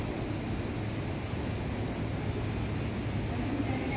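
Steady low background rumble with a faint hum underneath, even throughout, with no speech and no distinct events.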